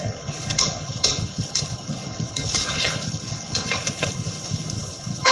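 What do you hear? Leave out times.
A spoon stirring and scraping minced meat as it fries in a stainless steel pot, with irregular clicks and knocks of the spoon against the pot over a light sizzle.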